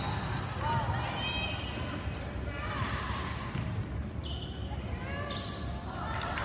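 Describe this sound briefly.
Game sound from a basketball court: a basketball bouncing on the hardwood floor, sneakers squeaking, and voices calling and shouting from players and spectators.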